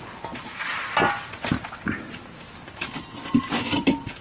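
Scattered clinks and knocks of a metal plate being handled and set down on the floor, with small clicks of household handling; the sharpest knock comes about a second in, and a cluster of knocks comes near the end.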